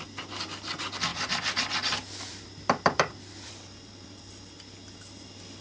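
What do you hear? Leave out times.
Small needle file rasping in the slot of a dark wooden knife-handle block.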